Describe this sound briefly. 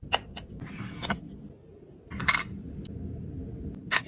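Hands handling tiny plastic and paper miniatures: scattered sharp clicks and taps as pieces are picked up, set down and slid into a miniature drawer.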